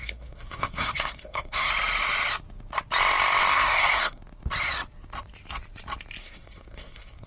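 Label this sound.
autopilot motor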